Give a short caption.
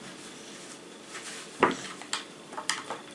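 Light knocks, clicks and rustles of small hands handling a carrot and vegetable scraps on a newspaper-covered board at a kitchen table.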